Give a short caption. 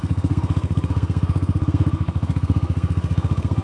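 Motorcycle engine running steadily at low speed with an even beat of firing pulses, held at a constant pace without revving while the bike is ridden over a rocky dirt track.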